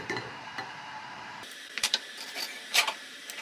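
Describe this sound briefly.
Kitchen sounds of making loose-leaf tea: sharp clinks and taps of a wooden spoon against ceramic and glass over a steady hiss.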